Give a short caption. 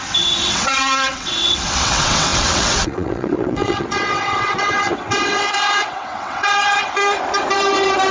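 Lorry horns sounded by passing trucks, in a run of short clips.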